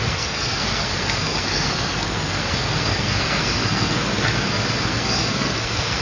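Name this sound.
insect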